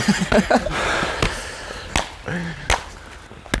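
Brief laughter, then several sharp clicks or taps, about one a second.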